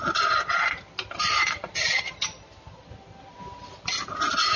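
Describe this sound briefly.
Steel spoon scraping the inside of a steel tempering ladle, scraping out the last of the tempering, in three bouts of scraping with a few sharp clicks.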